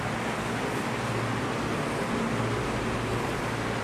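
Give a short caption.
Marker on a whiteboard: a few short squeaks as it writes.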